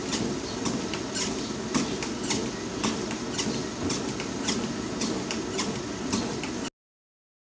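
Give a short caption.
Motorized treadmill running at walking speed: a steady hum of motor and belt.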